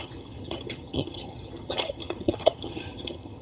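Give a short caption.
Close-miked chewing of a soft, syrup-soaked rajbhog sweet, with irregular sharp, wet mouth clicks and smacks.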